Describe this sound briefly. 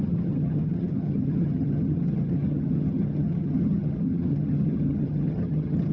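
Steady cabin noise inside a Boeing 737-700 on approach with flaps extended: an even, low rush of jet engines and airflow.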